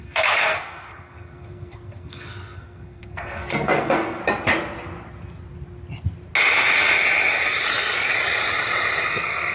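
Heavy steel frame-rack clamp parts clanking as they are handled. About six and a half seconds in, a loud, steady hiss of compressed air starts suddenly and carries on: a pneumatic bellows air jack under the car being worked.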